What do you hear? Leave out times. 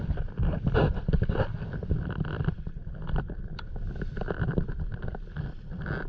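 Paddle strokes and water sloshing against a stand-up paddleboard.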